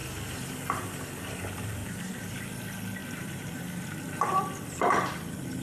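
Hot oil sizzling steadily in a kadai just after frying spiced boiled eggs, with a few short knocks and scrapes of a wooden spatula against the pan as the eggs are lifted out, twice near the start and a cluster near the end.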